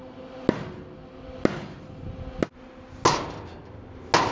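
Hammer blows on steel hull plating: five sharp strikes about a second apart, the last two louder with a longer ringing tail.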